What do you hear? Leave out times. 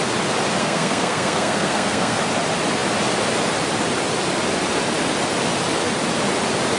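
A rocky mountain stream rushing through white-water rapids: a steady, unbroken sound of running water.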